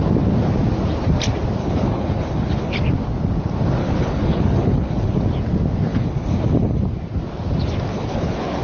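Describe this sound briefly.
Wind buffeting the microphone: a loud, low rumble that swells and eases with the gusts. A few faint, brief high sounds come through now and then.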